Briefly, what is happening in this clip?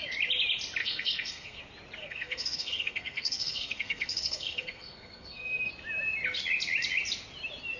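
Birds chirping and singing in repeated bursts with short pauses between, including a fast rattling trill and a few held whistled notes.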